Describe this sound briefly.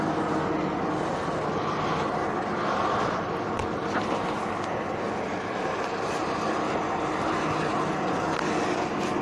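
Steady background hum, with a few sharp clicks scattered through it.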